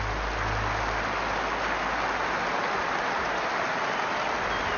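A large audience applauding: the clapping swells in over the first second and then holds steady. Underneath it, a low held note from the orchestra fades out about a second in.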